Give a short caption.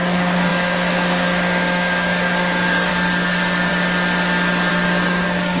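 Tormach PCNC 770 CNC milling machine's spindle at about 10,000 RPM, an end mill roughing a pocket in an aluminium block. It makes a steady, loud cutting sound, a constant hum with a hissing, whining layer over it, unchanging throughout.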